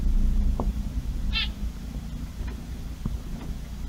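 A finch gives one short call about one and a half seconds in, over a low steady hum.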